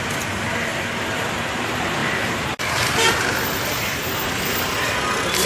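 Street traffic noise with vehicles running, and a vehicle horn tooting. The sound drops out for an instant about three seconds in, where the recording cuts.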